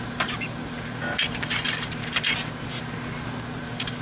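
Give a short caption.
Hydraulic shop press with a 20-ton bottle jack being hand-pumped to push a press-fit bushing out of a steel part.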